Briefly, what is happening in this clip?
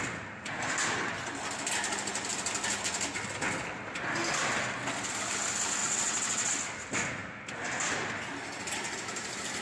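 Chain link fence weaving machine running.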